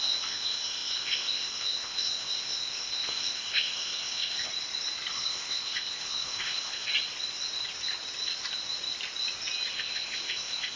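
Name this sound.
insects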